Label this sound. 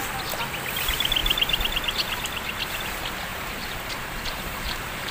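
bird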